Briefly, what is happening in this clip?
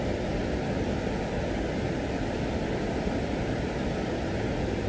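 Steady, unchanging noise, like pink or white noise, with no drops, clicks or rhythm: a sleep-aid hiss played to soothe a baby.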